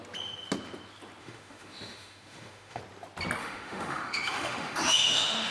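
Table tennis rally: the ball clicking off bats and the table, with short high squeaks of shoes on the wooden floor, echoing in a large hall. The play grows busier and louder from about three seconds in.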